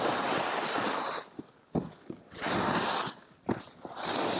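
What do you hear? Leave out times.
Skis sliding and scraping through soft snow, a long hiss with each turn, about four turns with short gaps between them.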